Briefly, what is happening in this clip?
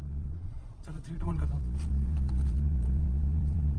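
Steady low engine drone and road noise inside a Mahindra Scorpio N's cabin as it rolls along the highway.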